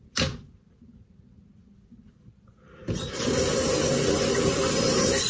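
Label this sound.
water tap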